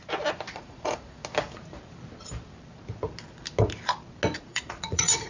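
Metal ice cream scoop forced through hard ice cream in a plastic tub and scraped into a ceramic bowl: a run of irregular creaks, scrapes and clicks, sharpest near the end. The scoop breaks under the strain.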